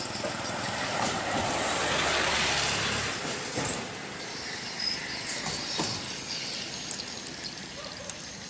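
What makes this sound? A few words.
engine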